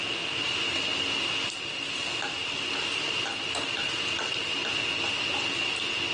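Panch phoron seeds sizzling in hot oil in a nonstick kadhai, with a spatula stirring them and clicking against the pan about half a dozen times. A steady high-pitched whine runs under it.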